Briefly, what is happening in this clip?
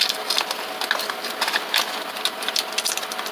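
Fresh green pea pods being split open by hand, giving short irregular crisp clicks and the patter of peas dropping into a stainless steel bowl, over a faint steady hum.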